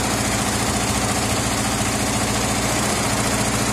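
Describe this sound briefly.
A 68-head multi-needle industrial embroidery machine running, all its heads stitching at once in a loud, steady mechanical din with a low hum underneath.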